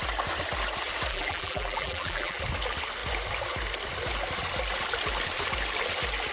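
Water pouring through a gap in a beaver dam of sticks and mud, a steady trickling, splashing flow.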